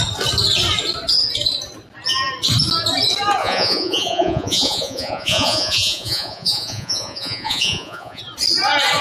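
A basketball bouncing on a hardwood gym floor in irregular thuds during play, with players' and spectators' voices echoing in the gym.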